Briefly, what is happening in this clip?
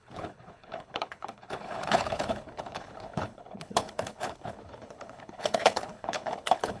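Thin clear plastic storage trays clicking and clattering against each other and the plastic shelving as they are handled, in several spells of quick, sharp clicks.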